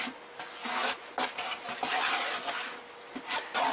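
Marker and hands scratching and rubbing on a cardboard box as it is marked out and handled: several short scratchy strokes, with a light knock about one and a half seconds in.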